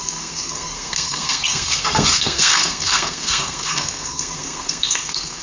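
Garlic cloves sizzling in hot olive oil and margarine in a frying pan, a steady hiss with many small crackling spits, as the garlic is lightly fried to flavour the oil.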